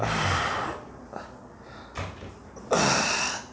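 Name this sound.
breathing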